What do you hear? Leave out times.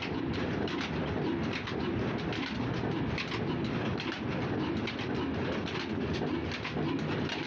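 Large old stationary diesel engine running steadily, its heavy flywheel turning and driving a flat belt to a line shaft; a loud, continuous clattering run.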